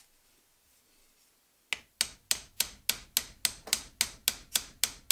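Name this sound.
hammer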